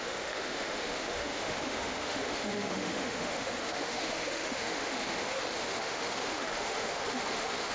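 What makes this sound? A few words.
rushing noise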